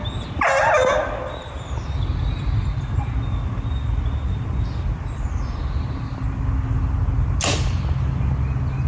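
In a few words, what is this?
compound bow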